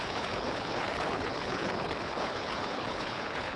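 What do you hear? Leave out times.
Mountain bike rolling fast on a gravel track, heard from a camera mounted on the bike: a loud, steady rushing and crunching with many small rattles, and wind buffeting the microphone.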